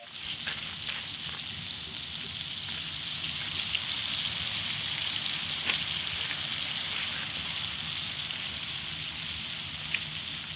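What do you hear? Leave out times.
Snake meat sizzling steadily in a hot wok over a wood fire.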